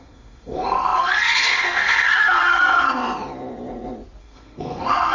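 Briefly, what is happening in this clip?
Domestic cats caterwauling while mating: a low moaning call.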